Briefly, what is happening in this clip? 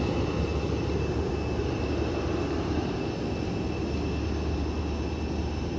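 Steady jet whine from an Allegiant Air airliner, a rushing noise with a thin high tone running through it, slowly getting fainter.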